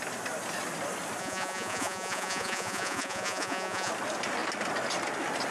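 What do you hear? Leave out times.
15-inch gauge steam locomotive hauling wooden coaches past, running with a steady hiss of steam while the wheels click over the rail joints. The clicks grow more frequent and the sound slowly louder as the coaches roll by.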